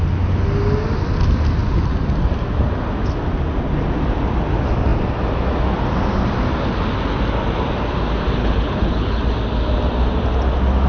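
Steady road traffic noise from cars on a busy road alongside, heard while riding beside it, with a strong low rumble.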